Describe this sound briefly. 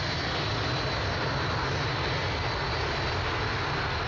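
The four jet engines of an Airbus A380 running loud and steady on the runway, with a deep rumble under a high whine.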